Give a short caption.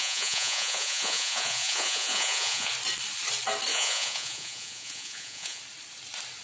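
Chopped onion and garlic sizzling in hot oil in a stainless steel pan.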